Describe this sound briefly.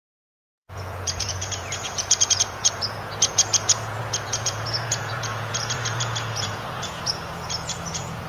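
Woodpecker ticking.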